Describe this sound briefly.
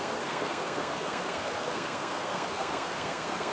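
Steady rushing of flowing water, an even unbroken wash with no change over the whole stretch.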